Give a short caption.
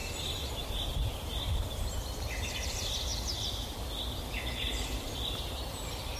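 Songbirds singing in several overlapping phrases of chirps and fast trills, over a low rumble of wind on the microphone.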